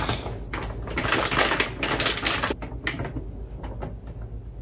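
Crinkling and rustling of a plastic flour bag as flour is poured from it into a plastic measuring cup, a dense crackle for about two seconds, then a few light clicks as the cup is handled over a steel bowl.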